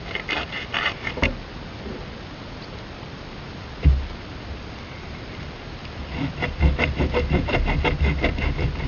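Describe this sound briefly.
Hand saw cutting through a skate shoe: runs of quick back-and-forth scraping strokes in bursts.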